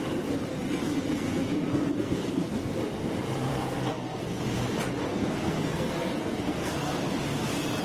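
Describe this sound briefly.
Freight train's container wagons rolling past at speed close by, a steady loud rumble of steel wheels on rail with clicks over the rail joints.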